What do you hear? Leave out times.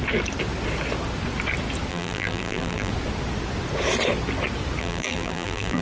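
Close-miked eating of black bean noodles.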